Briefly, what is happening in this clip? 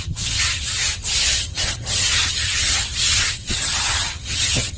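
Stiff-bristled deck brush scrubbing wet, soapy concrete paving in repeated scratchy back-and-forth strokes.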